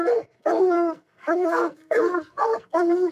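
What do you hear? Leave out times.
Coonhounds, a Black and Tan and a Treeing Walker, barking hard at a raccoon in a cage.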